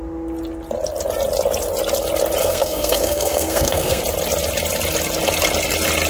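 Copper chloride acid pouring steadily from a plastic bucket into an old t-shirt used as a filter. It starts about half a second in. The cloth catches the gold foils left after the pins dissolve.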